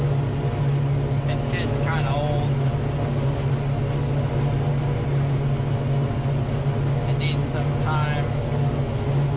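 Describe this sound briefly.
John Deere 5830 self-propelled forage harvester running steadily under load while chopping corn for silage, heard from inside its cab as a loud, even drone.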